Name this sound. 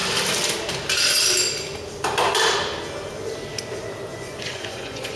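cocktail shaker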